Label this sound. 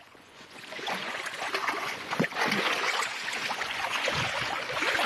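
water splashing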